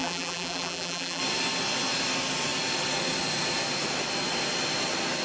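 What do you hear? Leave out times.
Mazak Integrex-200IV ST CNC turning center running: a steady whirring hum with a thin, high, constant whine.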